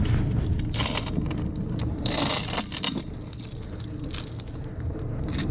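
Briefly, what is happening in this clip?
Heavy truck diesel engines running steadily.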